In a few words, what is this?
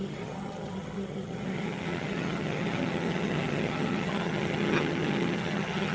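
hum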